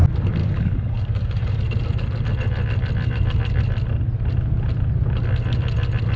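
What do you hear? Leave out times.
Sailing catamaran's engine running steadily: a low hum with a fast, even beat.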